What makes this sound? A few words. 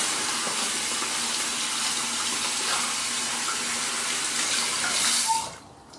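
water tap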